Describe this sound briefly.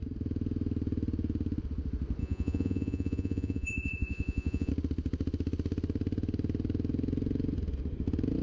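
Yamaha Raptor 700R ATV's single-cylinder four-stroke engine running while riding.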